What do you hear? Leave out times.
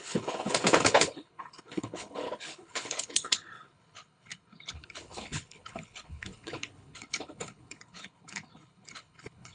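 Small metal parts clicking and clinking against an alternator housing as long through-bolts and washers are slid in and started by hand.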